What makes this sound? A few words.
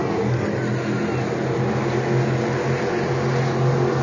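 race car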